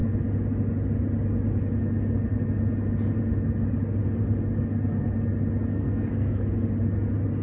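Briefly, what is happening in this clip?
A steady low hum that never changes in level.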